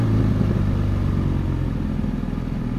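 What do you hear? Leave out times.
BMW R1200RS LC's liquid-cooled boxer twin under hard acceleration.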